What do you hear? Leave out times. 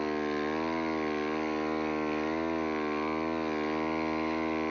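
Snowbike engine running steadily under throttle while pulling through deep powder snow, its pitch wavering slightly up and down as the throttle is worked.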